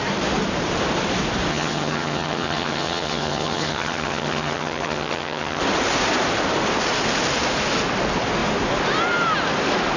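Steady rush of churning water and surf as powerboats run through rough inlet waves and throw up spray, with wind on the microphone.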